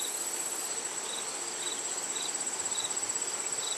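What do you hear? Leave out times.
Late-summer evening insect chorus.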